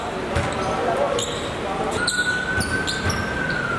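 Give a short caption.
Basketball bouncing and knocking on an indoor court, with players' voices echoing in the hall.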